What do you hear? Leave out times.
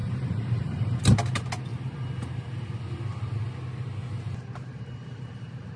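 Steady low hum of a semi-truck idling, heard from inside its sleeper cab, with a few sharp knocks as someone moves around in the cab.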